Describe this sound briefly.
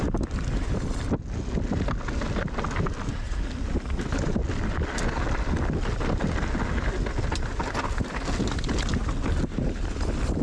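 Wind rushing over the microphone of a camera carried on a moving mountain bike, with steady low rumble and knocks from the bike rolling over the trail.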